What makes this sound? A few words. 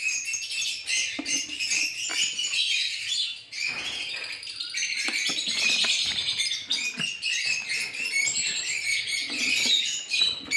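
lovebird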